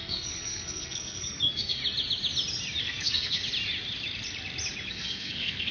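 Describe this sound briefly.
Songbirds singing.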